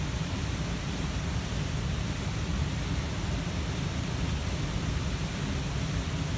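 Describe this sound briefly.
A large waterfall pouring heavily over a rock ledge into a pool: a loud, steady, deep rush of falling water.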